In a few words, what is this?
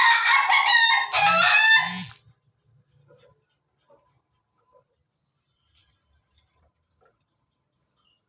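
rooster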